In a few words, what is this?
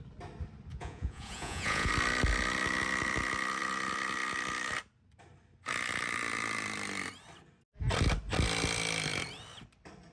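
impact driver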